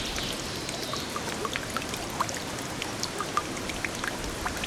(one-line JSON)
{"title": "Wildpark Schloß Tambach, Weitramsdorf, Deutschland - fountain", "date": "2013-06-15 14:13:00", "description": "little fontain, runnel, birds", "latitude": "50.23", "longitude": "10.87", "altitude": "289", "timezone": "Europe/Berlin"}